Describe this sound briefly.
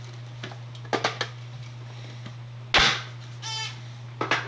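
Handling of a Pokémon card tin and foil booster packs: scattered clicks, taps and short rustles.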